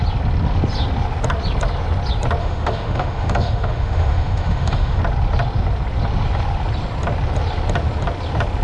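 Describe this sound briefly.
Wind rushing over the microphone and tyre rumble from a bicycle rolling along a concrete path, with frequent sharp clicks and rattles and a few short high chirps.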